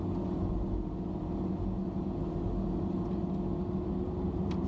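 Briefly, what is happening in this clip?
Diesel engine of a mini excavator running steadily at working speed, heard from inside the operator's cab, with a couple of faint clicks.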